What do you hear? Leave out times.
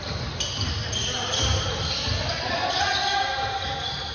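Indoor basketball game on a hardwood court: a basketball bouncing on the floor.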